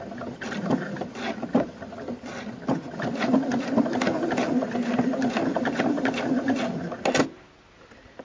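Pfaff sewing machine stitching, basting quilt pieces together: it runs unevenly at first, then steadily, and stops about seven seconds in, followed by a couple of small clicks.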